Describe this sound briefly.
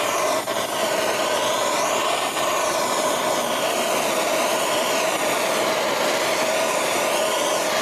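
Hand-held gas torch flame running steadily as it scorches the carved wood surface and burns off the loose fuzz.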